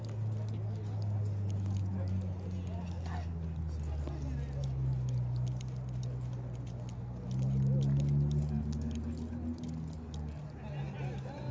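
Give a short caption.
A car engine running at low revs: a low, steady note that drifts slowly down.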